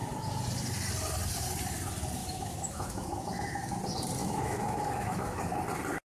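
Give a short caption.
A motor scooter's engine running as it rides along a lane, over a steady background of street noise.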